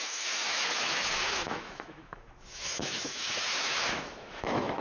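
Two Weco Indianapolis skyrockets launching one after the other, each a loud rushing hiss lasting about one and a half seconds, the second about a second after the first dies away. A few sharp cracks sound between the launches and near the end.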